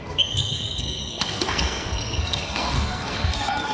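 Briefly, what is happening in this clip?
Badminton doubles rally in a large hall: sharp racket hits on the shuttlecock and shoes squeaking on the court floor.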